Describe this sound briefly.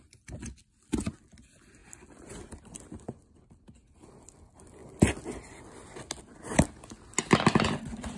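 Packing paper and bubble wrap rustling and crinkling as hands dig through a cardboard shipping box, with scattered knocks and scrapes.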